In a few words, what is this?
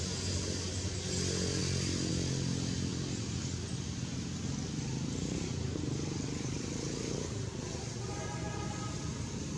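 vehicle engine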